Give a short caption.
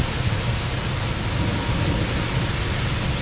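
Heavy rain falling steadily.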